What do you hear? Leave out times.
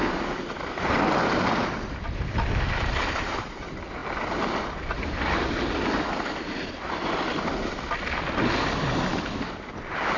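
Wind buffeting the microphone of a camera on a skier moving fast downhill, mixed with the hiss and scrape of skis on groomed snow.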